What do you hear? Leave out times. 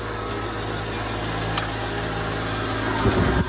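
Tractor-drawn vacuum planter working through crop stubble: a steady engine hum.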